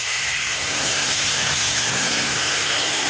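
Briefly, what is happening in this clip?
Corded electric drill boring into a plastered wall, running at full speed in long stretches.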